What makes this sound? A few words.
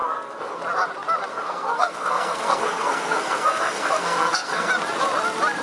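goose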